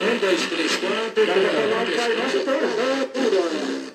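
A man's voice, captured by a delay pedal used as a sampler, replayed over and over with a radio-like sound, cutting off at the end.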